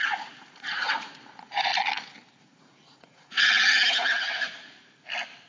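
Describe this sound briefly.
Alpacas fighting, giving shrill screaming calls in about eight bursts.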